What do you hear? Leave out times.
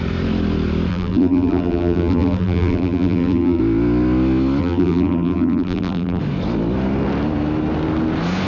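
Motocross bike engine being ridden hard, its pitch repeatedly climbing under throttle and dropping as the rider shuts off.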